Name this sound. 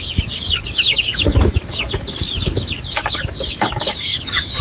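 chicks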